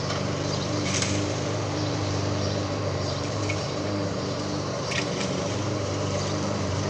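A motor running steadily: a low mechanical hum with a few faint, brief high chirps over it.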